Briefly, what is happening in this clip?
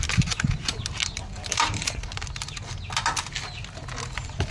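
Aluminium foil crinkling and crackling as hands fold and press it around a fish, in irregular short crackles.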